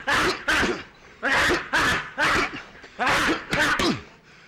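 A man's loud, breathy vocal bursts, about seven short ones in twos and threes, stopping about four seconds in.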